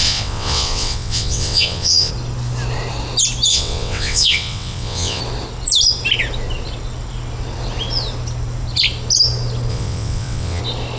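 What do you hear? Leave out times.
Birds chirping: many short, high chirps come again and again, over a steady low hum.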